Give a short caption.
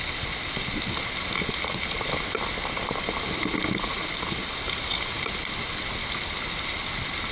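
Underwater ambience heard through a camera's waterproof housing: a faint steady hiss with scattered sharp clicks.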